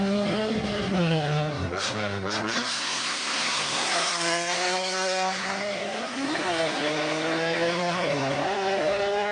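Opel Kadett GSi race car's four-cylinder engine accelerating hard, its pitch climbing again and again through the gear changes. About two thirds of the way in, a second engine is heard with falling pitch across it.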